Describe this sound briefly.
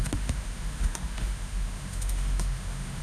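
Scattered light clicks, about half a dozen.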